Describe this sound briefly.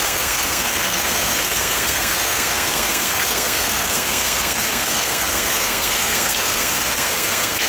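Rain falling steadily, a dense, even hiss.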